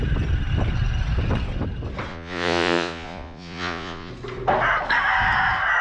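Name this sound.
rooster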